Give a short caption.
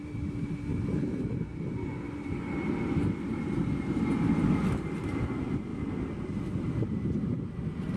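Boeing 747-400 freighter's four jet engines at takeoff power as it lifts off and climbs away, a loud, continuous deep rumble with a faint high whine that slowly falls in pitch.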